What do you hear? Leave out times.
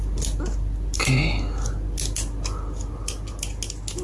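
Small metal clicks and scrapes of a thin steel wrench turning a tiny nut onto a screw, tightening a Mini 4WD roller stopper.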